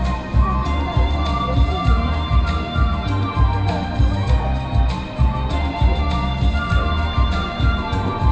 Xinyi District, Taipei City - Street performances
4 November, ~14:00